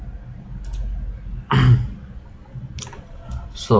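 A few light computer mouse clicks, with a short vocal sound, an "uh" or breath, about halfway through and a spoken "So" at the very end.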